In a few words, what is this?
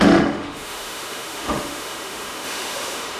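door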